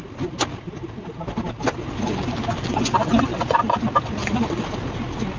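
Bird calls in the background, with a handful of sharp clicks or knocks spread through it, the loudest about four seconds in.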